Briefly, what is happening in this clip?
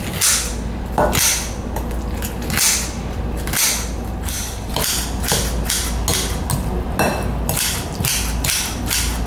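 Kitchen scissors snipping kimchi in a glass bowl.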